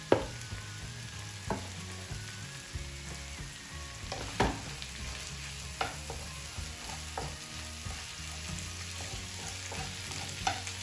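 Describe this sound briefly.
Canned corned beef and sliced onions sizzling in a frying pan, with a wooden spatula stirring and scraping the mix and now and then knocking sharply against the pan.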